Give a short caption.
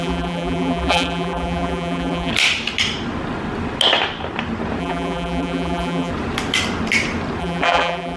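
Close-up eating sounds from a seafood boil: scattered sharp clicks and taps of cutlery, dishes and food being handled, over a steady low hum.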